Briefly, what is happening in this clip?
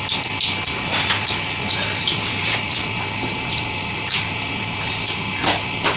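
Two people eating rice and curry with their hands from steel plates: irregular wet clicks and smacks from fingers mixing the rice and from chewing.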